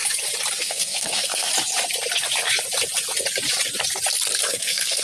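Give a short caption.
A group of piglets eating wet mash from a trough: a steady, wet run of slurping, smacking and chewing.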